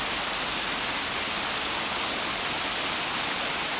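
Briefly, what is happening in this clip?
Small waterfall splashing and rushing steadily over boulders, an even, unbroken hiss of falling water.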